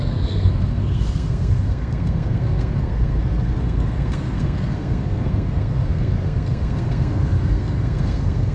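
Kittens eating wet food from a plastic tub close to the microphone, with faint chewing and licking clicks. A loud, steady low rumble runs underneath.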